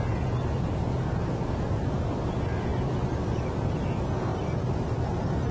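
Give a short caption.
Steady low outdoor background rumble, with a few faint bird calls now and then.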